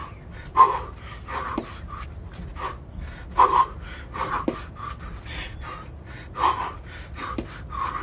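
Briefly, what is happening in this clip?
A person breathing hard.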